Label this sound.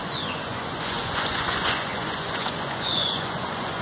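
bird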